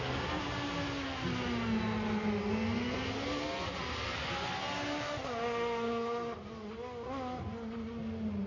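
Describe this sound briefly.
Renault Clio S1600 rally car's high-revving naturally aspirated four-cylinder engine driven hard.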